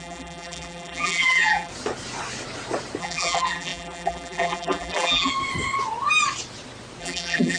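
A kitten meowing four times in protest while its claws are being trimmed. The high calls fall in pitch, and the third is the loudest and longest, with a wavering end.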